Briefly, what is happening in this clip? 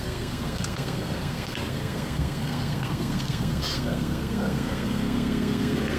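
A steady low rumble, like an idling vehicle engine, with scattered sharp clicks and faint voices.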